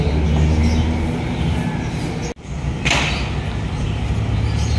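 Low, steady engine hum of running machinery. About halfway through it drops out abruptly, a sharp click follows, and then the hum carries on.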